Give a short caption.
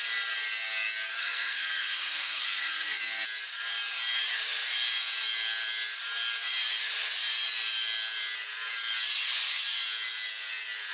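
Angle grinder grinding the edge of a forged steel sword blade: a steady high whine whose pitch wavers as the disc bites into the metal.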